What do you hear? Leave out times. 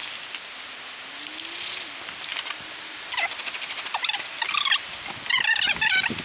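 Mineral wool insulation batts rustling and crackling as they are handled and pressed between timber wall studs, with scattered small clicks and scrapes.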